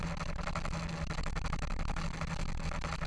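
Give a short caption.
A motor vehicle engine running loudly and steadily.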